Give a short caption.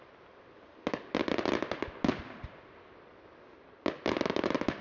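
Aerial firework shells bursting in the sky.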